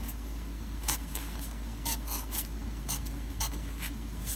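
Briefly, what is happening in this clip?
A child writing by hand on lined notebook paper: faint, irregular scratchy strokes of the writing tip on the page.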